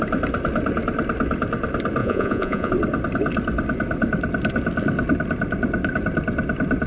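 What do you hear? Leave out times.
Boat engine running steadily, heard underwater as a continuous drone with a fast even pulse.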